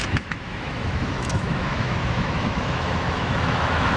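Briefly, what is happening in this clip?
Airbus A321-231's IAE V2500 turbofan engines at takeoff power as the jet rolls down the runway.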